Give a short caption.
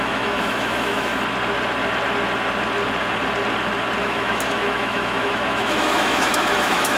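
Metal lathe running with its turning tool taking a skim cut along steel bar stock to clean off the mill scale.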